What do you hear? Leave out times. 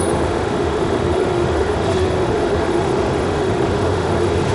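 Steady roar of a glassblowing hot shop's burners and furnace.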